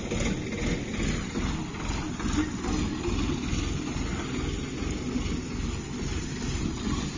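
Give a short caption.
Sonalika tractor's diesel engine running steadily under load, pulling a trailer piled with paddy straw, with an even low pulsing beat.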